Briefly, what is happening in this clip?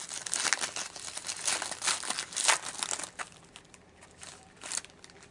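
Foil wrapper of a hockey card pack crinkling and tearing as it is opened by hand.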